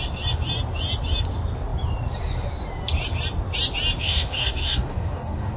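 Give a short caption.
Wild songbirds singing and calling.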